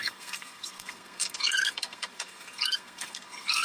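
Thin 0.5 mm aluminium sheet, wrapped round the piston rings as a homemade ring compressor, crinkling and scraping against metal in quick scratchy bursts, with one sharp click about a second in, as the oiled piston is pushed into the air hammer's cylinder. The sheet is too thin for the job and tears.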